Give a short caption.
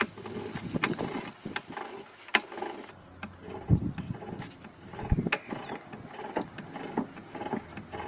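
Irregular light clicks and a few dull knocks as a drill press's keyed chuck is turned slowly by hand against a dial indicator probe, with the motor off.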